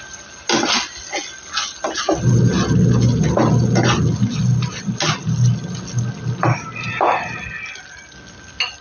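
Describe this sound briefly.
Corned beef and diced potatoes simmering in a frying pan, with scattered pops and sharp ticks.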